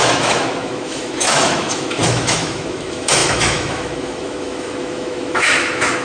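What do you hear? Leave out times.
Heavy steel security door, just hung, being swung and shut by hand.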